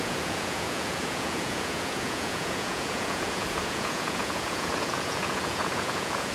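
Steady rushing of a mountain stream, with faint bubbling from rice coming to the boil in a kama rice pot from about three and a half seconds in.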